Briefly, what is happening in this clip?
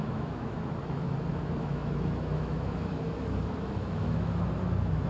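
Steady low background rumble and hum.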